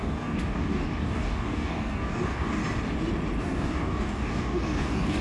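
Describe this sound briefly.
Electric multiple-unit train running into the station over the pointwork, with wheel clatter on the rails.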